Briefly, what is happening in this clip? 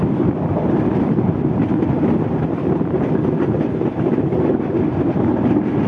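Sri Lanka Railways T1 rail car running steadily along the track, a continuous rumble of the moving railcar heard from its open window.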